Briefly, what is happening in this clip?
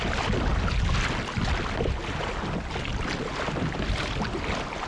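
Water slapping and splashing against the hull of a moving fishing kayak in choppy water, with wind buffeting the microphone in a constant low rumble.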